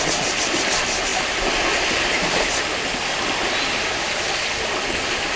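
Water splashing and sloshing around the legs of an Indian one-horned rhinoceros as it wades through a shallow stream, over a steady wash of noise.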